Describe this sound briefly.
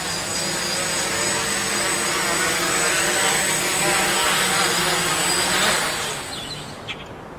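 Camera quadcopter's electric motors and propellers whirring steadily, the pitch wavering as it flies low and comes in to land. The whir grows a little louder.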